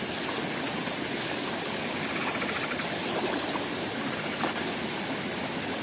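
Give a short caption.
Shallow rocky stream running steadily, under a steady high insect drone and short chirping insect trills now and then.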